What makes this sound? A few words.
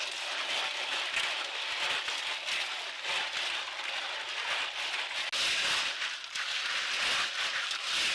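snail shells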